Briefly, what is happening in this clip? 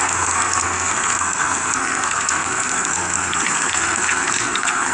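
Eerie ambient soundtrack of a horror short.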